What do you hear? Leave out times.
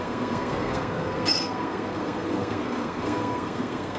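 A KONE roped-hydraulic elevator running with a steady mechanical hum and a faint whine that comes and goes.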